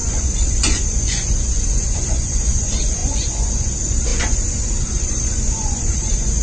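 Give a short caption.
Insects chirring in a steady, high-pitched drone, with a few faint clicks.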